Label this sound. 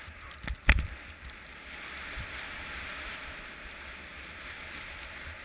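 ski on snow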